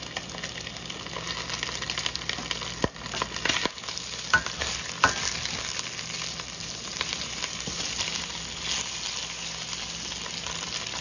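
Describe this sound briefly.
Food sizzling steadily as it fries in a hot pan, with scattered clicks and knocks of a utensil stirring it.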